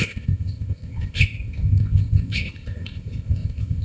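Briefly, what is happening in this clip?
Birds calling.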